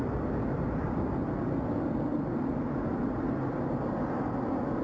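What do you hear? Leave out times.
Jet airliner's engines at takeoff thrust as it climbs out.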